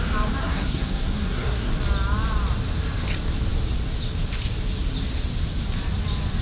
Fudan Park, Pingzhen Dist. - in the park
Cicada cry, birds sound, The elderly, traffic sound
26 July 2017, ~07:00